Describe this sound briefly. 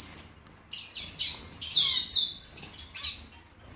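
A mixed aviary of small finches chirping busily.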